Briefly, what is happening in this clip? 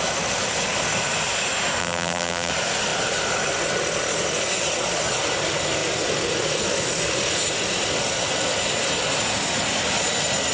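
Jet turbine of a scale Vario Lama radio-controlled helicopter running steadily, a thin high whine over a dense rush, while the model lifts off and flies.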